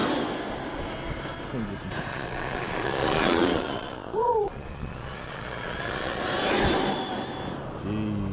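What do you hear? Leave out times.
Tekno MT410 electric RC monster truck driving hard on dirt, its brushless motor whining and revving up and down in sweeps.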